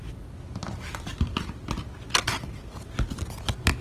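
Tarot and oracle cards being handled by hand: a scatter of short papery slides and taps as cards are moved and laid down on a wooden surface, the loudest about halfway through and again near the end.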